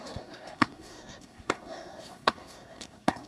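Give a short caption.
Tennis rackets volleying a ball back and forth without a bounce.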